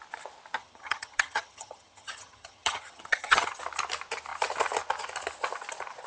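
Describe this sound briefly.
Cardboard mouse packaging handled and pried at by hand: rustling, crinkling and scraping with many small clicks and taps.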